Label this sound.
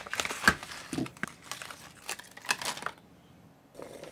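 gas stove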